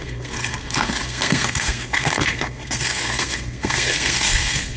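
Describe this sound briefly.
Cardboard shipping box pulled open and plastic-bag-wrapped packages lifted out and handled: rustling, crinkling plastic with a few sharp cardboard snaps or tears.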